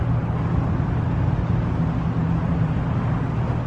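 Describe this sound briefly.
Steady road traffic noise with a low, continuous engine hum from nearby vehicles.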